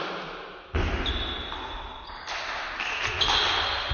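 A single sharp click of a table tennis ball comes right at the start, with echo from the hall. Then, from about a second in, a louder steady hiss carries thin high whistling tones that shift pitch a few times.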